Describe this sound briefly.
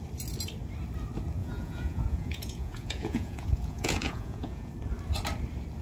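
Metal spoon clinking against a cooking pan: several short, sharp clinks.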